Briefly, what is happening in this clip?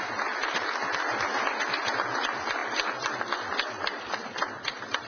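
Audience applauding: dense clapping starts suddenly, holds steady.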